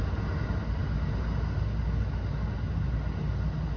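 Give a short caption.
Cabin running noise of a JR West 321 series electric train's trailer car, a car without traction motors: a steady low rumble of wheels on rail.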